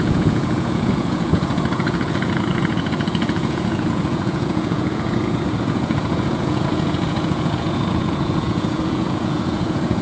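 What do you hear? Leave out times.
Engine of a small motorised outrigger fishing boat running steadily as it pushes out through the surf.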